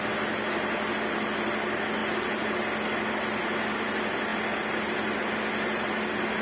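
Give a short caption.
Large log band saw running, its band blade ripping lengthwise through a big squared timber log: a loud, steady machine noise with a constant low hum.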